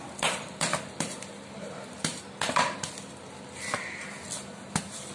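Pulp-coated palmyra palm fruit seeds being beaten against each other: a series of irregular knocks, about seven clear strikes. The beating loosens the fibrous pulp so its juice comes out easily.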